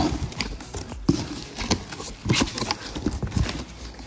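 A cardboard box being opened by hand: packing tape pulled from the seam and the cardboard flaps folded back, with irregular knocks, scrapes and rustles.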